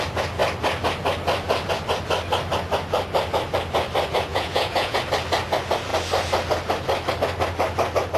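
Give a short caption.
Frisco 1522, a 4-8-2 steam locomotive, working hard as it approaches, its exhaust chuffing in a fast, even beat that grows gradually louder.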